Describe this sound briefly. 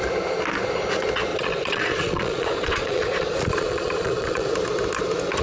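Hot air gun blowing steadily, with irregular light clicks and crackles as the brittle plastic keyboard membrane is pried and peeled off the case.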